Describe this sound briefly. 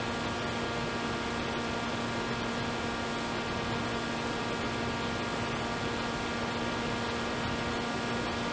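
Steady whine of an FPV aircraft's electric motors and propellers held at an even throttle, several unchanging tones over a rush of wind noise.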